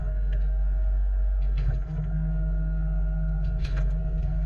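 New Holland mini excavator's diesel engine running steadily as the machine digs, with its bucket scraping and knocking against stony ground a few times, the loudest knock nearly four seconds in.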